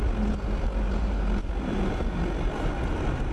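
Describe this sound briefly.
Car driving on the road.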